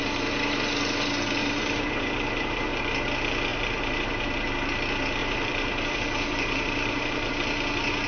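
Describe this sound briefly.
Wood lathe running steadily with a maple log spinning on it, the motor humming at a fixed pitch while a spindle roughing gouge cuts shavings from the log.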